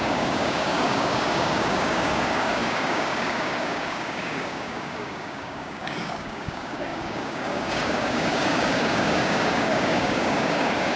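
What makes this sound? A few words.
surf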